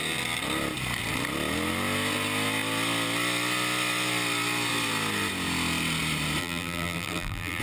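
Sidecar speedway outfit's engine at race speed, heard from onboard: its pitch climbs for about four seconds and then falls away. It drops out briefly about seven seconds in and climbs again.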